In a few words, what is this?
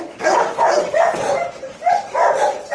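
dog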